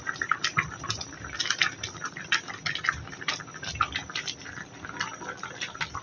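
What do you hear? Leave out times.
Fish and eggplant curry simmering in a wok: faint, irregular bubbling and popping.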